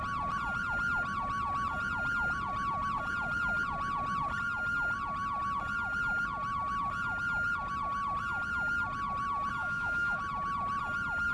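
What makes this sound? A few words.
ambulance siren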